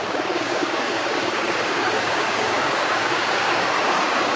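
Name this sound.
ambient noise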